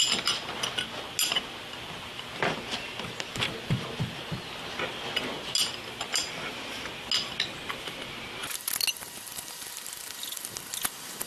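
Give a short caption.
Steel hand tools and fixture parts clinking and knocking on a milling machine's cast-iron table as a fixture is unbolted and taken apart, in scattered sharp metallic clinks.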